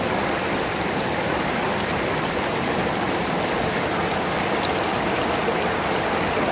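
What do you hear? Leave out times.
Shallow rocky creek running over stones and small riffles: a steady, even rush of water close to the microphone.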